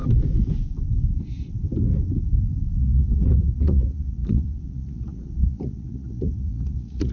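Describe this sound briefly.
Small waves lapping and slapping irregularly against the hull of a bass boat, over a steady low wind rumble on the microphone.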